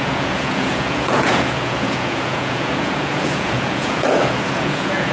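Two sharp smacks of sparring sticks landing, about three seconds apart, over a steady hiss of room noise.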